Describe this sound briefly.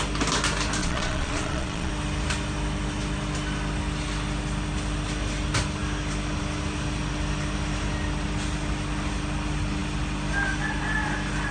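Steady mechanical hum with several constant low tones.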